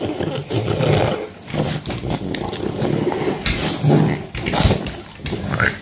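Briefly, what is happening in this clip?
French bulldogs growling in short irregular bursts, with sharp clicks scattered between them.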